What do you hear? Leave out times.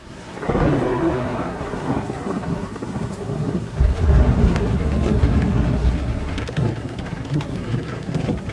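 Rain falling steadily with several low rolls of thunder.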